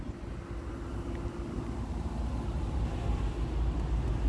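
A car engine idling: a steady low rumble with a faint steady hum above it, growing a little louder toward the end.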